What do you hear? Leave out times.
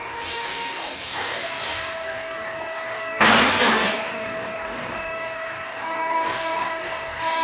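Rottler F90Y CNC machining center machining a CAT 3500 engine block's firedeck.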